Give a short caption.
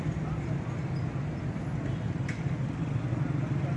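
Street traffic: motorcycle and car engines running and passing.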